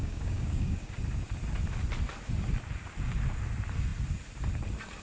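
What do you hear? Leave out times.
Mountain bike riding down a dirt forest trail: wind rumbling on the handlebar camera's microphone, with the bike rattling and knocking over bumps and roots.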